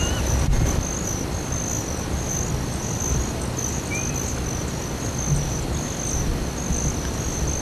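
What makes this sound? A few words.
insects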